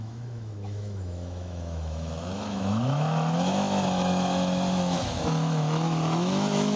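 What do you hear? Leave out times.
Classic trials car engine idling low.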